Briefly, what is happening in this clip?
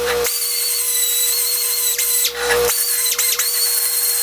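Small die grinder with a ball-shaped abrasive tip polishing a rough cast-iron lathe steady rest. It gives a steady high whine that sags in pitch or breaks off briefly several times as it is worked against the casting.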